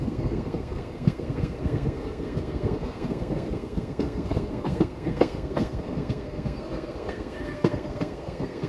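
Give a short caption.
Passenger express train running along the track, heard from an open coach door: a steady rumble of wheels on rails with irregular clicks over the rail joints.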